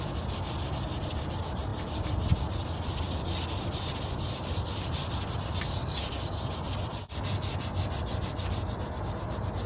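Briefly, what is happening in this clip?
Hand sanding of a pickup truck's rocker panel with fine P320 sandpaper: rapid back-and-forth scratching strokes.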